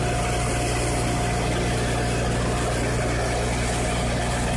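Engine running at a steady speed with a low hum and a steady whine above it, the rig-side equipment working while cement grout is pumped down the well.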